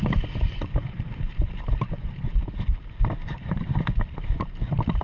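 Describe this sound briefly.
Mountain bike rattling and clattering over rough dirt singletrack, picked up by a camera strapped to the rider: a dense, irregular run of knocks from tyres, chain and frame over a steady low rumble.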